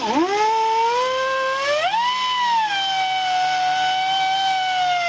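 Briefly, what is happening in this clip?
Air-powered mini belt sander whining as it grinds steel, throwing sparks.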